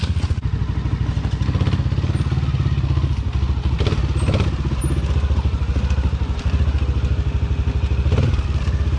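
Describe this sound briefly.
Beta trials motorcycle engine idling steadily close by.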